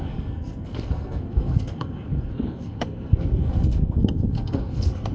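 Wind buffeting the microphone over water slapping against a small boat's hull, an uneven low rumble, with scattered sharp clicks and knocks of fishing gear being handled on deck.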